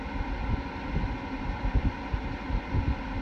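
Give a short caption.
Launch-pad ambience: low, irregular wind buffeting on the microphone over a steady hum.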